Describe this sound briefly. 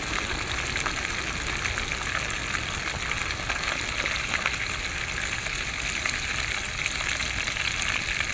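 Pieces of boga fish frying in oil in a pan over a wood fire, a faint steady sizzle. A few light clicks come through it.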